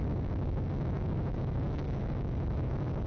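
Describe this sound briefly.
Yamaha XVS1300's 1304 cc V-twin engine running loud while riding, its low note shifting a few times as the throttle and speed change.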